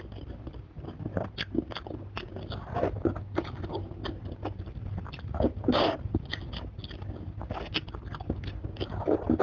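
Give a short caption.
Close-miked eating sounds.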